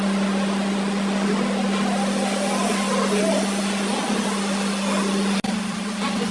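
A steady low machine hum at one pitch, with a faint hiss behind it; it dips briefly with a click a little under five and a half seconds in.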